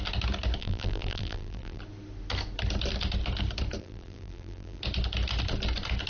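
Typing on a computer keyboard: quick runs of key clicks in three bursts, with short pauses about two and four seconds in.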